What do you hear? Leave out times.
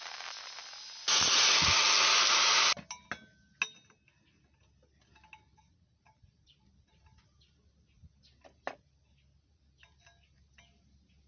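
Angle grinder with an abrasive disc grinding a threaded steel pipe fitting.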